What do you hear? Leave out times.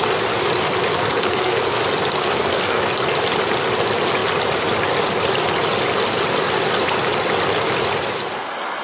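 Mountain stream rushing over rocks in a steady, full flow.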